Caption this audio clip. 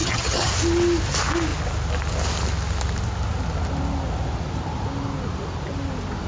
Soundscapes > Nature
Great horn owls and barn owl 08/15/2022
Great horn owls and barn owl
field-recordings, nature